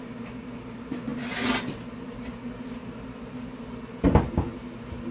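Kitchen cupboard being searched: a scraping slide about one and a half seconds in, then two heavy thumps of a cupboard door shutting a little after halfway, over a steady low hum.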